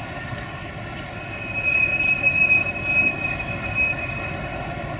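Diesel train engine running, with a steady hum that grows louder for a couple of seconds in the middle, carrying a thin, high, steady whine.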